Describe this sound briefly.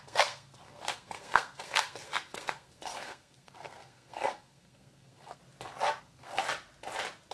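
Palette knife scraping glass bead gel across heavyweight paper: a gritty scrape with each stroke, the beads sounding almost like sand in paint.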